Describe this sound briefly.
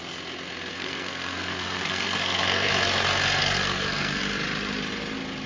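Rokon Trail-Breaker two-wheel-drive motorcycle's small two-stroke engine running as the bike rides past.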